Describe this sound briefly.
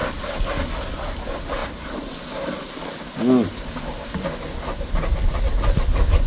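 Chopped vegetables and tomatoes sizzling and hissing in a dark roux in a cast-iron pot, with a wooden spoon stirring and scraping the bottom in short strokes.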